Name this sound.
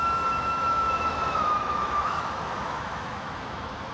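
steam locomotive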